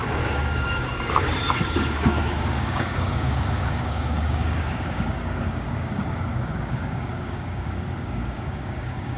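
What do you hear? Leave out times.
Semi truck pulling a stainless-steel tanker trailer passes close by.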